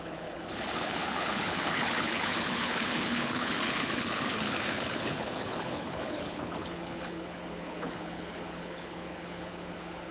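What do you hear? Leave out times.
Ponsse Ergo harvester running steadily on its diesel engine and hydraulics.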